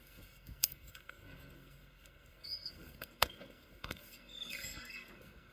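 Handling noises as the camera is moved: scattered clicks and knocks, the sharpest about three seconds in, and a brief squeak about four and a half seconds in.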